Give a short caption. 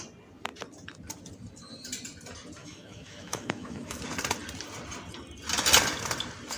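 Masked lovebirds bathing in a small water bowl: scattered light splashing and ticking clicks.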